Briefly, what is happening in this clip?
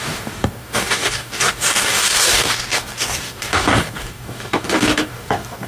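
Foam wing pieces being handled and pushed together: irregular scraping, rubbing and crinkling of foam.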